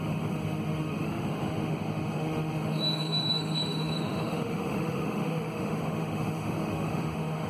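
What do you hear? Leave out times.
Scania DC9 five-cylinder diesel of a city bus, heard from inside the cabin, running steadily as the bus drives along.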